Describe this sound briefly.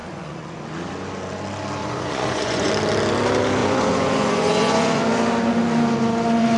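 Several compact stock cars racing on a dirt oval, their engines climbing in pitch down the straights and falling off into the turns, swelling and fading as the pack laps past.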